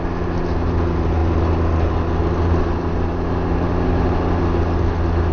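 Can-Am Ryker 900's three-cylinder engine running steadily at a low cruising speed, heard from the rider's seat.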